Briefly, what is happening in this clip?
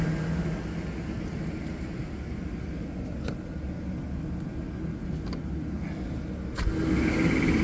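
Steady mechanical hum of an Engineered Air rooftop make-up air unit running.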